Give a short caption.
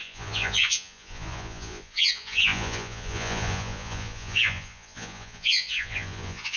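A flock of budgerigars chirping and chattering, a steady stream of short, high calls, with wings fluttering as more birds fly down to the seed dish.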